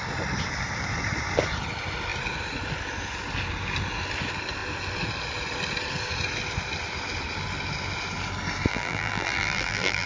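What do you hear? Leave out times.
Kubota farm tractor's diesel engine running steadily under load as it pulls a disc harrow through ploughed soil.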